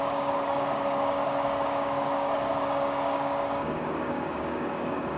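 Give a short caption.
Steady hum and whir of small heat-powered stove fans, whose thermoelectric base turns the sand's heat into electricity for their motors, running on the hot sand.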